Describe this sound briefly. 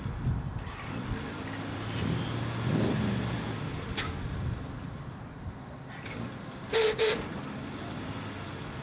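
Lowered early-1960s Chevrolet C10 pickup idling, with about ten short air hisses as its air-ride suspension valves fill and dump the bags to raise and lower the truck.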